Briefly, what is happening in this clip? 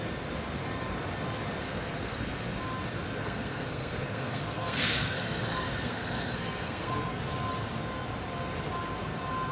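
Kintetsu electric train at the station.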